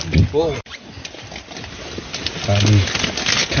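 Low, indistinct talking, with an abrupt break about a second in.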